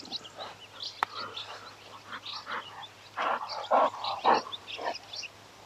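A dog making a rapid string of short vocal sounds, loudest about three and a half to four and a half seconds in.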